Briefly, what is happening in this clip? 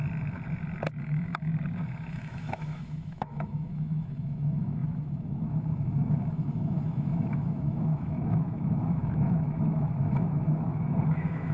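Steady drone of congested road traffic, the engines of cars and buses idling and creeping close alongside.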